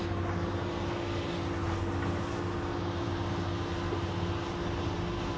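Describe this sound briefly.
DJI quadcopter drone flying overhead, its propellers buzzing steadily over a low hum.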